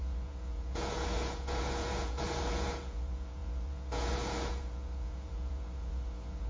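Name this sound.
mains hum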